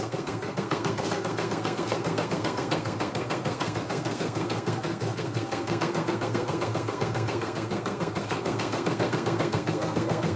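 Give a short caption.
CNY E900 computerized embroidery machine stitching a design: a steady, rapid needle-and-mechanism clatter as the hoop is driven about. A few short, sharp high-pitched noises sound over it.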